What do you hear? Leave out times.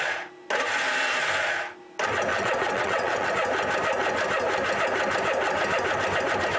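Starter motor cranking a 2002 Kawasaki ZXi 1100 jet ski's three-cylinder two-stroke engine, which turns over but does not fire because it has no spark.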